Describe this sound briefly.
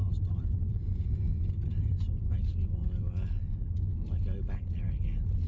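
Car being driven, heard from inside the cabin: a steady, loud low rumble of engine and road noise.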